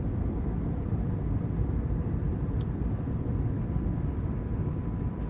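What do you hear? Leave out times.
Airliner cabin noise in flight: a steady, dense low rumble of engines and airflow, with a thin steady tone above it.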